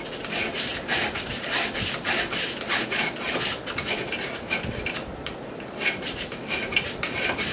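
Hand file rasping back and forth in quick repeated strokes across a stepper motor's metal shaft held in a vise, cutting a flat into the shaft for a set screw to bite on.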